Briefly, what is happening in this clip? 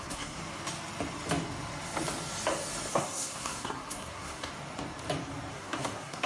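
Automatic cotter pin making machine (hydraulic wire bending machine) running: a steady hum under frequent, irregular metallic clanks and clicks as it feeds, straightens and bends steel wire.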